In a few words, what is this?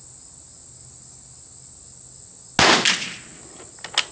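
rifle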